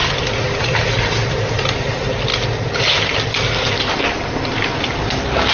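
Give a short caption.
Someone eating a crispy McDonald's hash brown: faint crunching bites and chewing.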